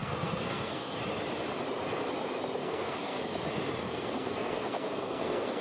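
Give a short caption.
Cream-and-red limited express electric train passing close at speed: a steady rumble of wheels on rail with clattering over the rail joints.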